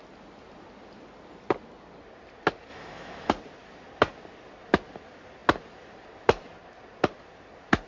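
Wet laundry being beaten on a wooden washing board at a stream: about ten sharp, regular strikes, a little more than one a second, starting about one and a half seconds in.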